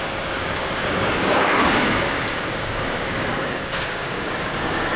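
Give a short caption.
Jet engine noise from a Boeing 777-300ER's GE90 turbofans in reverse thrust during landing rollout.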